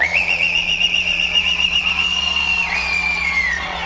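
A whistle blown in one long high note: a fast warbling trill for about two seconds, then held steady, then falling off and stopping near the end.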